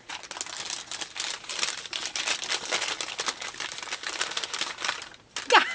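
Crinkly wrapping rustling and crackling for about five seconds as a yarn advent-calendar mini skein is unwrapped by hand. A woman's short exclaiming voice comes in near the end.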